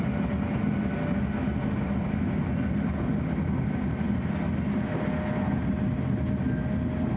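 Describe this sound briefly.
Inside an E6-series Shinkansen car running at speed: the steady rumble of the running gear and air noise.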